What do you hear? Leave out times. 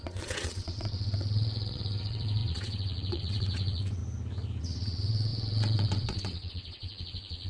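Utensils knocking and scraping against an aluminium cooking pot.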